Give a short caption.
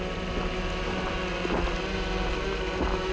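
DJI Phantom 3 quadcopter's propellers and motors humming steadily in flight, with a few faint clicks.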